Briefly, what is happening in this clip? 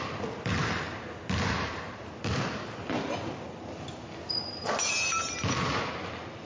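Basketball dribbled and shot on a hardwood gym floor.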